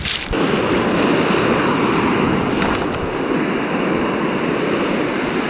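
Shallow surf washing in foam over the sand around the angler's feet: a steady rush of breaking water.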